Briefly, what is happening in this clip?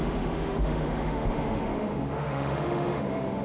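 Motorcycle engine heard from on board, rising in pitch as it accelerates.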